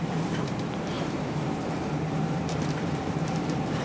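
Shopping cart rolling along a store aisle, its wheels giving a steady rumble, over a low steady hum.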